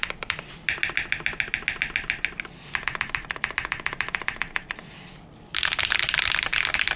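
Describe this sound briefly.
Fast typing on a Mode SixtyFive mechanical keyboard with lubed Zaku switches (Krytox 205g0), a POM half-plate and PBT keycaps: a dense run of keystroke clacks with a few short breaks.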